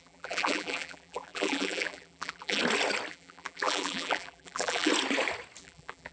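Large seashell being waved faster close to the phone's microphone, giving a rhythmic swishing about once a second.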